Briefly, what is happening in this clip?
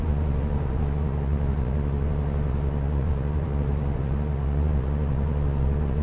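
Semi truck's diesel engine and road noise at a steady cruise, heard inside the cab: an even, unchanging drone.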